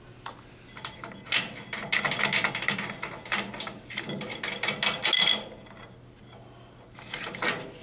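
Light clicks and metal rattles as a Briggs & Stratton engine's metal starter cup is slid off the flywheel shaft and handled, with a sharper clink about five seconds in.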